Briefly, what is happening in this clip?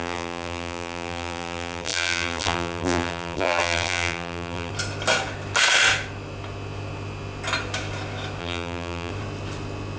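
Metal clattering and clinking of a stainless steel wire grill basket and steel trays being handled on a stone countertop.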